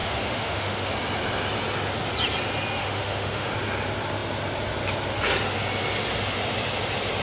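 Steady outdoor background noise by the castle moat, with two faint short calls, the first about two and a half seconds in and the second about five and a half seconds in.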